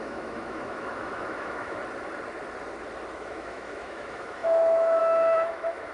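Diesel multiple unit passenger train sounding its single-note horn: one blast of about a second, starting nearly four and a half seconds in, then two short toots, over a steady hiss.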